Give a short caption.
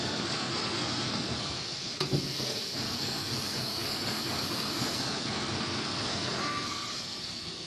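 Steady high hiss throughout.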